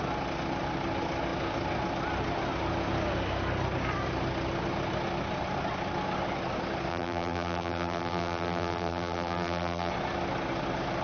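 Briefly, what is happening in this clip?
Flatbed tow truck's engine running steadily at idle with a constant hum while it loads a vehicle onto its tilted bed.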